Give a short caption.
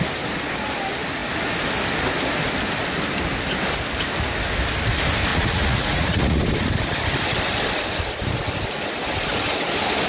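Steady rain falling on trees and leafy garden plants: an even hiss of drops on the leaves.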